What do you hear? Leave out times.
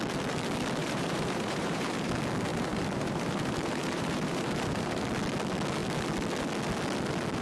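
Pitts S-2A R/C model airplane's motor and propeller under power, heard from a phone inside the model's cockpit: a really loud, steady rush of propeller wash and wind over the microphone with a faint motor hum, through takeoff and climb.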